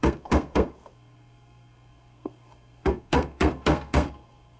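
Hammer blows on a wooden block, driving a replacement sight-glass window into a brake master cylinder reservoir as a tight interference fit: four quick taps, a pause of about two seconds, then five more.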